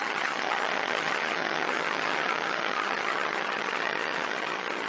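Tennis stadium crowd applauding steadily, with some voices cheering through the clapping.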